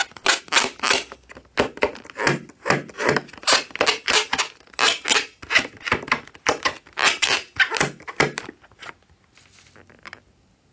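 Fingers squeezing and rubbing a rubber balloon, making a rapid series of sharp rubbery clicks and squeaks, about three a second, which thin out and stop about a second before the end.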